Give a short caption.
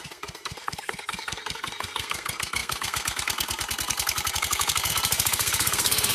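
Miniature single-cylinder model diesel engine starting up.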